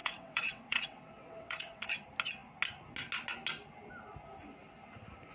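A spoon clicking and tapping against a jar while salt and turmeric powder are spooned out, about three sharp light clicks a second, unevenly spaced. The clicks stop about three and a half seconds in.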